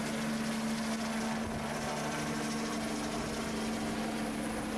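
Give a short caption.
Eurocopter EC145 running loud on the ground: its twin Turbomeca Arriel turboshafts give a steady high whine over the rotor noise.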